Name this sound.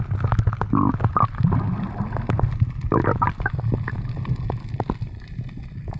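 diver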